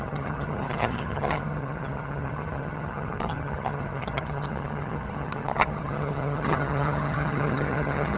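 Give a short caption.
John Deere tractor's diesel engine running steadily, with a few sharp clicks and knocks over it.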